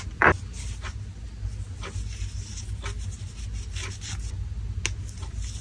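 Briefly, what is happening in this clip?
Hands handling a vintage Action Man figure's small cloth and webbing kit.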